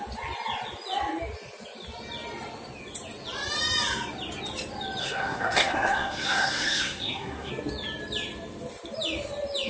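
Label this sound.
chicken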